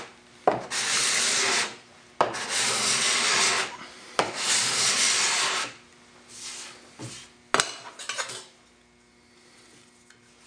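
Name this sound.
wood scraper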